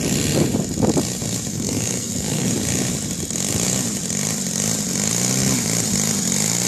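Engine of a large radio-controlled Pitts Special model biplane running at low throttle while it taxis on grass, its propeller spinning, growing a little louder as it comes closer.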